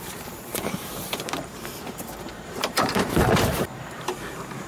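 Scattered knocks and thumps of hurried movement and handling, with a louder cluster of thumps about three seconds in.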